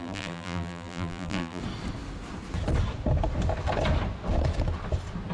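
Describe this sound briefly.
Scattered clicks and knocks of a hand tool and plastic trim as the clip and screw holding the bumper to the fender liner are worked loose.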